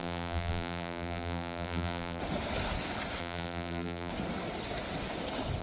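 Seaside ambience: wind buffeting the microphone in irregular low gusts over a steady wash of sea and wind noise.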